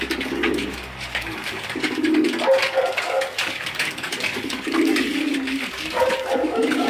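Domestic pigeons cooing, several low coos one after another, over a steady patter of small ticks from beaks pecking at feed on a cardboard floor.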